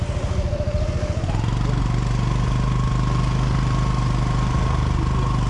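Motorcycle engine running with the microphone riding on it. Its pitch rises about a second in as it picks up speed, then holds steady.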